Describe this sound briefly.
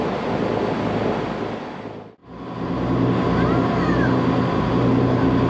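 Fishing boat's engine running under way, with the rushing wash of its wake and wind on the microphone.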